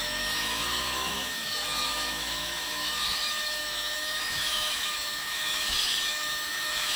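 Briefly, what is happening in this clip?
Electric car polisher running with a foam pad on painted bodywork: a steady motor whine over a hiss.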